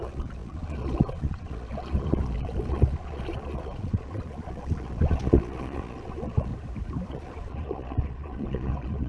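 Shallow stream running over pebbles, with small irregular splashes and knocks throughout.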